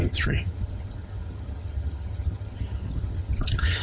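A man's voice saying "point three", then near silence, then a single sharp click about three and a half seconds in.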